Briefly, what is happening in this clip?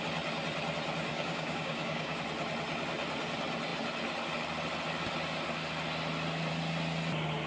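Sawmill machinery running steadily with a constant low hum and a dense hiss.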